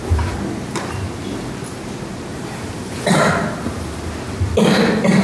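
A person coughing: one cough about three and a half seconds in and a double cough near the end. Before that come two dull low thumps from the microphone stand being handled, one at the start and one about half a second in.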